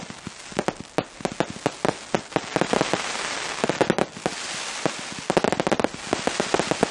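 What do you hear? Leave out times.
Aerial fireworks display.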